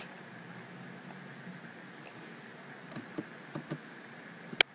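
A few scattered clicks from a computer mouse and keyboard during code editing, over a steady faint hiss and hum. There is one faint click just after the start, a cluster of small clicks in the second half and one sharp click near the end.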